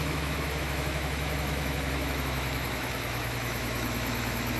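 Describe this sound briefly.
Isuzu 6HH1 six-cylinder diesel engine running steadily, driving a screw vacuum pump under test.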